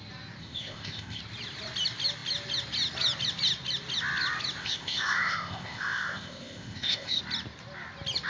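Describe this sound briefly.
Birds calling outdoors: three long spells of rapid, high-pitched chattering chirps, with a few lower, harsher calls in between.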